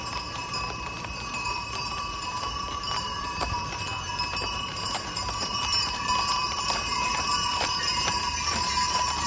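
Harness bells on a team of draft horses jingling steadily as the horses pull a brewery dray, with hooves clip-clopping on the paved street, the hoofbeats coming thicker in the second half.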